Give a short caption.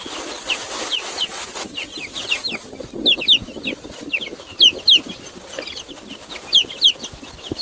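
A brood of young chicks peeping.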